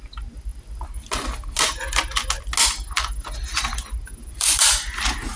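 Plastic clicks and clacks of a multi-disc DVD case and its discs being handled, the discs having come loose from their hubs. The sharpest clacks come near three seconds in and as a close pair near five seconds.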